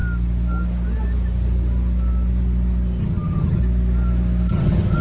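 Boat engine running steadily under way, a loud, even low drone.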